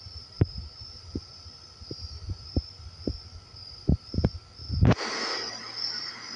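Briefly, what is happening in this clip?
Crickets chirping steadily.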